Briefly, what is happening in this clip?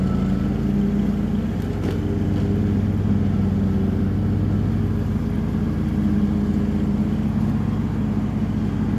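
Cub Cadet XT3 GSX garden tractor running steadily while mowing tall grass and weeds with its 42-inch deck.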